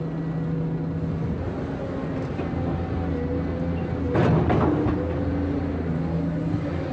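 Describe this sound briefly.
Cat 320 hydraulic excavator's diesel engine running steadily under load as it digs and swings.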